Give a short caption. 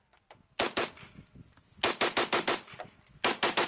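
Knight's Armament SR-15 Mod1 5.56 mm AR-15 rifle fired in quick strings of three to five shots each, about eight strings with short pauses between them.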